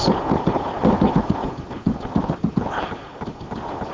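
Rapid, irregular light clicks, several a second, thinning out after about three seconds: a computer mouse clicking repeatedly on a calculator emulator's arrow key to step the zoom-box cursor.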